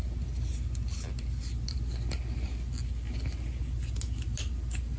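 Mini Etch A Sketch knobs being turned as it draws, giving faint scratching and small clicks over a low steady hum, with one sharper click about four and a half seconds in.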